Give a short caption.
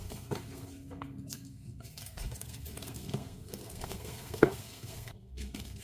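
Dyed gym chalk reforms crushed and crumbled by hand.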